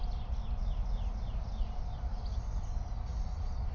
07:00 Berlin Buch, Lietzengraben - wetland ambience